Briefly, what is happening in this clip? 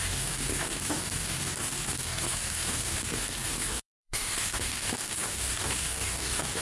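Steady rain: separate drop hits over an even hiss.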